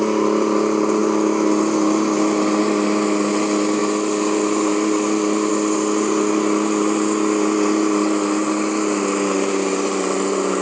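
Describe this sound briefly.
Pulling tractor's engine held at high revs as it drags the weight sled down the track, a loud steady drone.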